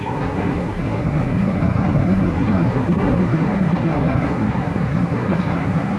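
Steady low rumble that rises quickly at the start and then holds level.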